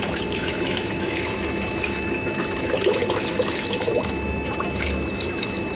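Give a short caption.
Yeast-and-water feed being poured from a plastic tub into a daphnia culture tank: a steady trickle and splash of liquid falling into water, over a faint steady hum.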